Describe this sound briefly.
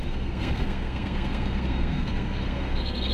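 Truck engine running steadily under way, heard from inside the cab as a strong low drone.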